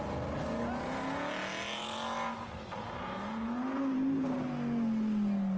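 Sports car engines accelerating along the road. The engine note climbs and falls several times, and the loudest car rises to a peak about three and a half to four and a half seconds in, then drops away as it passes.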